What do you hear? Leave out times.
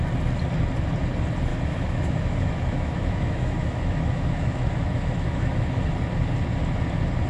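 A large vehicle engine idling steadily, an even low hum with no change in speed.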